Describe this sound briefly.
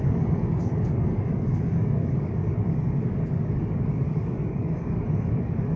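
Airbus A350-900 airliner noise, a steady rumble that slowly grows louder.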